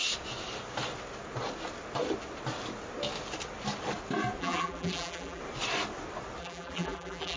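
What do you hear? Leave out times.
Hands handling bread dough on a floured wooden board.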